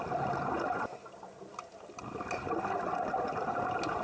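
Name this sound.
water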